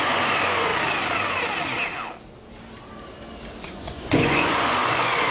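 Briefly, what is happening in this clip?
Bosch GST 8000 jigsaw running free with no load, its blade cutting only air.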